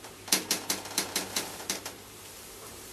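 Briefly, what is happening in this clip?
A 1992 KONE traction elevator car in motion.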